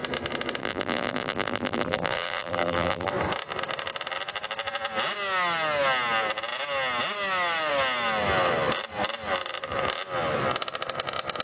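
Honda two-stroke dirt bike engine running and being revved up and down several times, its pitch rising and falling in repeated sweeps through the middle, otherwise a fast, even popping beat.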